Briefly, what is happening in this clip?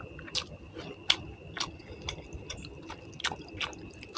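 A person chewing a mouthful of fish curry and rice close to the microphone, with frequent short wet smacks and clicks of the mouth.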